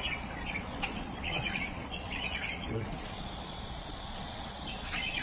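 Steady, high-pitched drone of a summer insect chorus that holds level throughout and shifts slightly a little past halfway.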